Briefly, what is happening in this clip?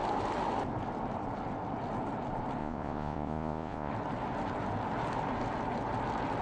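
Ford Mustang driving at speed: a steady rush of engine, tyre and wind noise.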